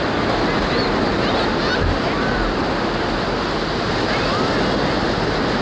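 Steady rushing of ocean surf, with a few faint, distant voices over it.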